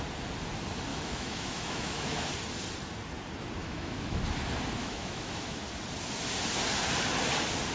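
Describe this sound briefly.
Ocean surf breaking against a rocky shoreline: a continuous rush of water with several louder surges as waves hit the rocks and throw up spray.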